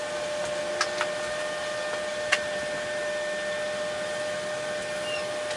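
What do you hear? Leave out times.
Electric arc welding on steel tube.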